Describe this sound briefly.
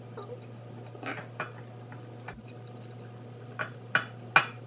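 Wire whisk clinking and scraping against a glass mixing bowl as thick brownie batter is stirred, in irregular taps with a few louder knocks, over a steady low hum.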